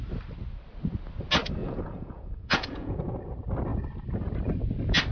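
Three shotgun shots: two about a second apart, then a third about two and a half seconds later, over steady wind buffeting the microphone.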